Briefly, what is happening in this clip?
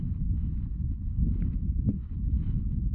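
Wind buffeting a GoPro Hero 4's microphone: a loud, steady low rumble with faint clicks and knocks scattered through it.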